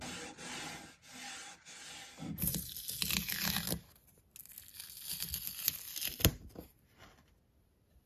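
Masking tape being peeled off the face of a freshly painted axe head in several tearing pulls, the loudest in the middle, with a sharp click near the end.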